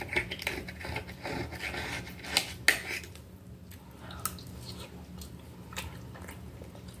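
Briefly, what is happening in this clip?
Metal fork and knife clinking and scraping against a glass plate while food is cut and picked up, in irregular sharp clicks with softer scrapes between.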